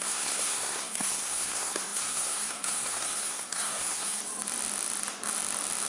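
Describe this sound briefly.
MIG welding arc sizzling and crackling as a bead is run around a square steel tubing joint, over a steady low hum.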